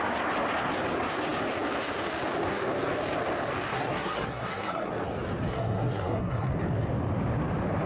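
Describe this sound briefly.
Jet noise from a Swiss Air Force F/A-18 Hornet flying low through the valley.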